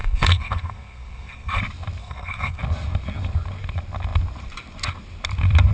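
Handling noise on a helmet camera: a sharp knock about half a second in, then scattered bumps and rubbing over a low rumble of wind on the microphone.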